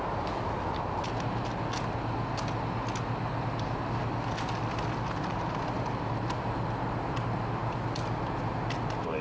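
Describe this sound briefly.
Steady low hum of an idling vehicle engine, with scattered faint clicks over it.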